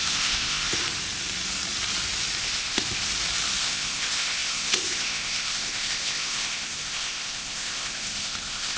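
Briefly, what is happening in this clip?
Shredded vegetables, tempeh and tofu stir-frying in a wok, sizzling steadily as they are stirred.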